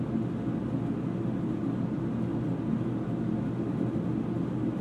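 Kitchen range hood exhaust fan running steadily, a low hum with air noise, venting the kitchen.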